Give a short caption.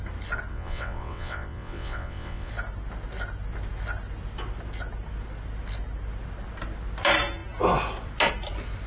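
Small metallic clicks and taps of hand tools and battery hardware being handled at a riding mower's battery terminals, over a steady low hum.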